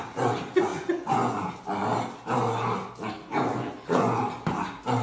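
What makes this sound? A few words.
dog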